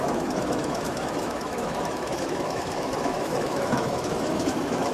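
Miniature ride-on railway train running along the track, heard from aboard: a loud, continuous rattle and clatter of wheels on the rails.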